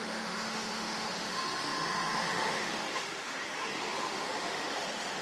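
A motor vehicle's engine hums steadily in the background and swells briefly around one and a half to two and a half seconds in. One sharp click comes about two and a half seconds in.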